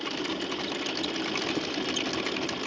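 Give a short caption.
Motor-driven toy model stationary engines built from Duplo and K'nex running steadily, a whirring motor with plastic cranks, rods and gears clattering.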